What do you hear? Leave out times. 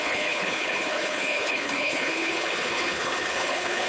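Zelmer electric stand mixer running steadily with its beaters whipping egg whites, which are still liquid and just starting to froth.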